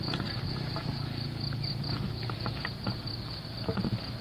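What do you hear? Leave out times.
After a brief silence, a steady high chorus of insects starts, over a low steady rumble of outdoor ambience.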